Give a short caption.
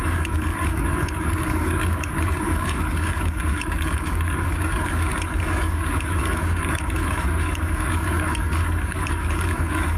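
Steady, loud, deep rumble of wind and road vibration picked up by a GoPro Hero 2 in its housing, mounted on a moving bicycle's seat post.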